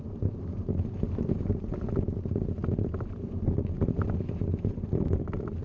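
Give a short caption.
Wind buffeting the microphone of a camera riding on a mountain bike descending a gravel road, over a steady low rumble of tyres on loose gravel. Small rattles and clicks from the bike and stones run through it.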